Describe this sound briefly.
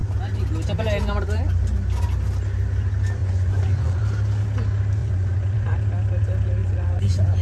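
Safari vehicle driving, its engine and road noise a steady low rumble.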